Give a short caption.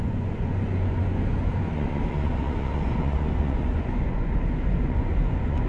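Steady low road rumble of a vehicle driving, with a faint steady whine above it.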